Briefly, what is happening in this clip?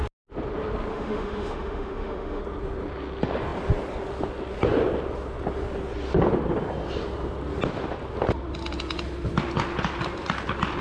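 Fireworks and firecrackers going off all around: a continuous run of scattered bangs and crackles.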